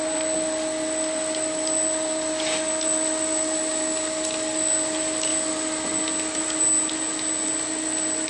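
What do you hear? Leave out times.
Two Aristo-Craft E9 large-scale model diesel locomotives running on track: a steady motor and gear hum with a few faint clicks of the wheels over rail joints and turnouts.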